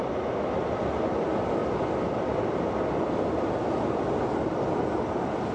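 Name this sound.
vehicle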